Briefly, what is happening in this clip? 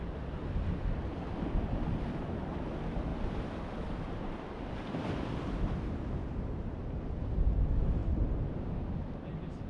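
Sea waves breaking and washing against a rocky shore, rising in surges, with wind gusting on the microphone.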